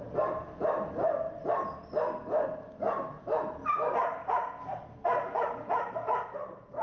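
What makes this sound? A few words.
dog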